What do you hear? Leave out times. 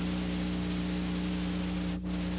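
Steady hiss with a constant low hum, the noise of an old analogue film-to-video transfer, with no sound from the scene itself.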